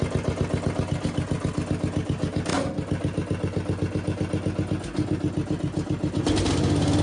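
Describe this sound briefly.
Briggs & Stratton PowerBuilt 12.5 hp single-cylinder flathead engine on a Murray lawn tractor, idling with an even firing beat.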